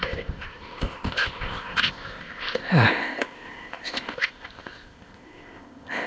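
Nylon paraglider wing and its lines rustling and crackling as the canopy is gathered up off the grass, with scattered sharp clicks. A brief sound slides down in pitch about two and a half seconds in.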